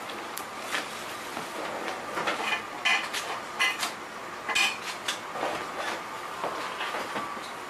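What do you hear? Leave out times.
Light clinks and knocks of a clothes hanger being handled on a garment steamer's metal pole and hanger bar: a scattered run of taps.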